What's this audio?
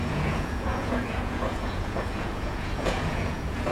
Soundscapes > Urban
Recorded 14:43 14/04/25 Standing in a small street to the side of the railway, often used as a shortcut by pedestrians. Nearby is the central train station. In front are 3 excavators moving and scraping rocks, part of a rebuilding of the approach leading into town. There’s also a noisy air conditioning of a commercial building. Zoom H5 recorder, track length cut otherwise unedited.